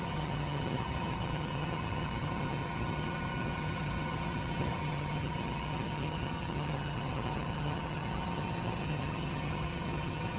W Cache La Poudre St, Colorado Springs, CO, USA - El Pomar Drone
Mechanical/electrical drones from outside a facilities building, between El Pomar Gym and Honnen Ice Rink on Colorado College campus. An employee checks what I am doing at the end